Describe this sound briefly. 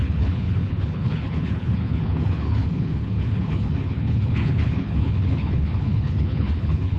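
Small tourist train running along its rail track, heard from an open passenger car as a steady low rumble.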